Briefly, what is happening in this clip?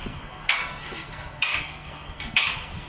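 A hammer striking steel fittings while a collar frame is fitted to a tower crane mast.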